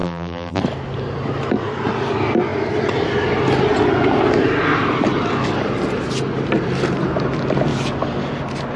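A vehicle passing on the road, its sound swelling for a few seconds and fading away, over sharp taps of footsteps and a walking stick on rock and concrete.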